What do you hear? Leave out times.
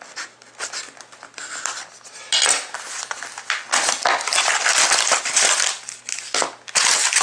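Clear plastic shrink-wrap crinkling and tearing as a sealed box of trading cards is unwrapped and opened. Irregular rustles of paper and cardboard and short knocks from the box being handled come in and out.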